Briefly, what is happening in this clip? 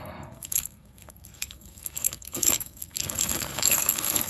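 A heap of costume jewelry being rummaged through by hand.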